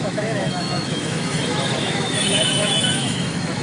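Outdoor street ambience: steady traffic noise with indistinct voices talking in the background.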